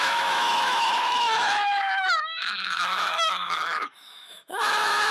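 A person's voice letting out long, high-pitched held screams, each sliding slowly down in pitch. There is one from the start, wavering about halfway through, and after a short break another begins about four and a half seconds in.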